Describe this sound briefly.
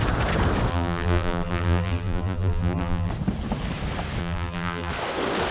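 Wind buffeting a GoPro action camera's microphone together with the rush and slap of water under a slalom windsurf board planing at speed.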